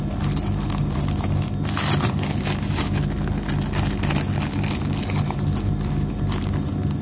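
Paper and plastic packaging crinkling and rustling as a wrapped charger pack is handled and lifted out of a cardboard box, in irregular bursts, loudest about two seconds in and again just before the end.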